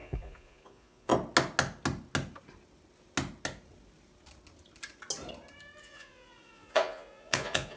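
Sharp clicks and knocks of kitchen things being handled, among them the stand mixer's head and attachment, with a cat meowing once, a single drawn-out call about five and a half seconds in.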